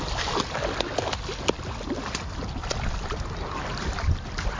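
Water splashing in shallow water as a hooked stingray thrashes at the surface, in many short irregular splashes. A low rumble of wind on the microphone runs under it.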